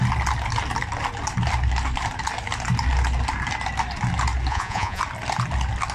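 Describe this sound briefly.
Many horses' hooves clip-clopping on a tarmac road as a column of ridden horses walks past at close range, a dense, irregular clatter of overlapping hoof strikes.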